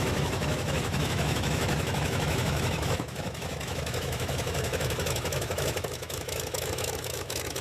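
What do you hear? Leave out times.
Douglas EA-1E Skyraider's Wright R-3350 18-cylinder radial engine running at low taxi power, loud and close, with a fast steady throb.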